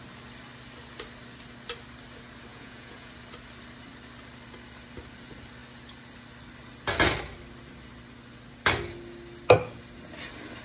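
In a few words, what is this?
frying pan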